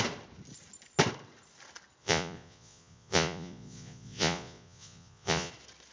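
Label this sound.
glass smashing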